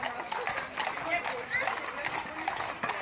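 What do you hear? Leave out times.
Hooves of several ridden horses clip-clopping on an asphalt road at a walk: many overlapping hoofbeats throughout, with people talking alongside.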